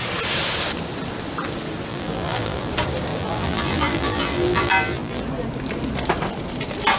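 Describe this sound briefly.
Pork intestines (gopchang) and cabbage sizzling as they are stir-fried on a flat iron griddle, with a metal spatula and tongs scraping and clanking against the plate.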